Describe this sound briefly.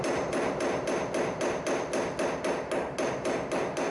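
Small hammer tapping a pocket knife laid on a small steel anvil, quick even strokes with a metallic ring, peening over the handle pins.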